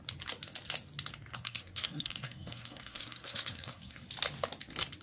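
Plastic packaging crinkling and crackling as it is picked at by hand to tear it open: a quick, irregular run of small crackles.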